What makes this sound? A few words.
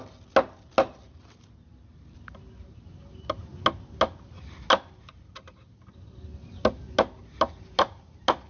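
wood chopping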